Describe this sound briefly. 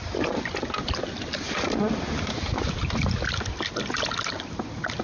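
Bulldog puppy pawing at the water in a shallow plastic tub: irregular small splashes and sloshing, with scattered sharp knocks and clicks against the tub.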